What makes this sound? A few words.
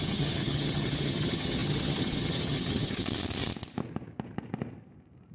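firework fountain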